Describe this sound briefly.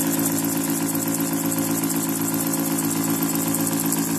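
CNC milling cutter cutting into the side of a heavy steel block.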